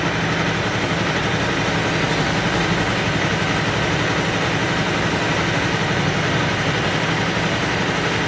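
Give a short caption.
Aerosol spray can hissing in one long continuous spray onto a motorcycle's front sprocket and drive chain, cleaning off grime, over a steady low hum.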